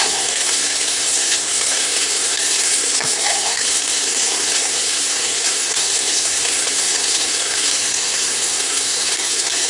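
Turkey sausage sizzling steadily in a frying pan, with a few sharp clicks and taps from a knife and jar handled over the plate, the clearest about three and five and a half seconds in.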